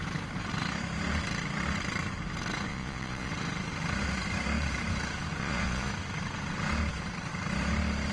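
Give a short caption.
Racing kart's Briggs & Stratton Animal single-cylinder four-stroke engine running hard at racing speed, heard onboard.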